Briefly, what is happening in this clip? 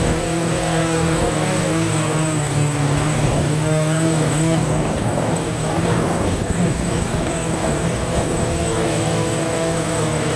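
DJI Phantom FC40 quadcopter's four electric motors and propellers buzzing, heard from the drone itself.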